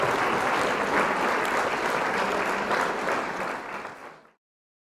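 Crowd applauding, a dense patter of many hands clapping that fades out and stops about four and a half seconds in.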